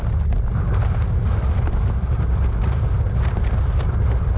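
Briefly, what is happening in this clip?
Wind buffeting a GoPro action camera's microphone on a road bike riding at speed: a loud, steady low rumble, with scattered clicks and rattles from the bike over the road.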